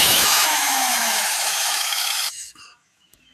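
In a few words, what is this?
angle grinder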